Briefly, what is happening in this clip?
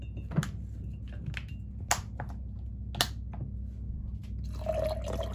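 Hoppy poured from a brown glass bottle into a frosted glass beer mug.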